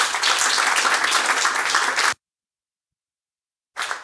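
Audience applauding, many hands clapping. The sound cuts out suddenly about two seconds in to dead silence, and the applause comes back, quieter, near the end.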